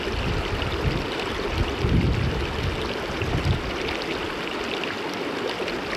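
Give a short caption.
Shallow stream rushing over stones right at the microphone, a steady close hiss, with a few irregular low bumps.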